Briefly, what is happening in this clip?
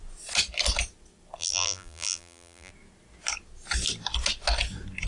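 Typing on a computer keyboard: uneven runs of key clicks with short pauses between them.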